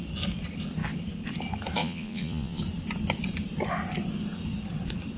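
Scattered small clicks and ticks of plastic rim protector pieces being handled and pressed onto the edge of an alloy wheel rim, over a steady low hum. A brief pitched, voice-like sound comes about three and a half seconds in.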